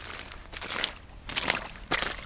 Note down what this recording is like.
Playing in the semi frozen mud with Mini-Recordist.